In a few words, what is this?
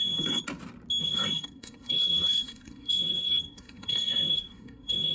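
fire alarm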